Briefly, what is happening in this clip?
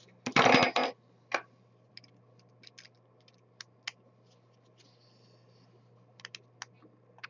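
Scattered light clicks and scrapes of hard 3D-printed plastic parts being handled and trimmed with a blade.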